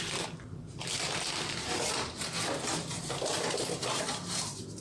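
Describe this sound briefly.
Clear plastic packaging bag crinkling and rustling as it is handled and opened, mixed with many sharp clicks and taps as the sun shade's strips and rails are moved about. It comes and goes in busy stretches with short quieter gaps.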